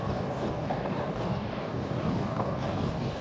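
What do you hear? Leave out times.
Steady rumble of wind buffeting the microphone and bicycle tyres rolling on tarmac, with a few faint clicks.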